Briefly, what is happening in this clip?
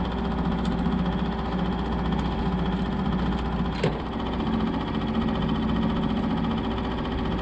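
Boat's outboard motor running steadily at trolling speed.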